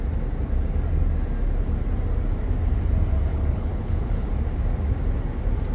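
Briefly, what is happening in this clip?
Steady city street traffic noise: cars passing on the road, with a heavy low rumble underneath.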